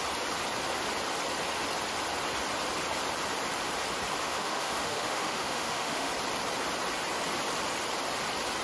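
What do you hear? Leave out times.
Wide, shallow creek running steadily over rocks and riffles, a constant rushing with no breaks, the flow fed by recent rains.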